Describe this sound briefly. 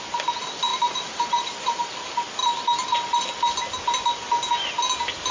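Small birds chirping in short, falling calls.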